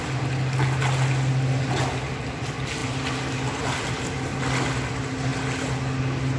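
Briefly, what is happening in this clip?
Two swimmers splashing through the water of an indoor pool, over a steady low hum.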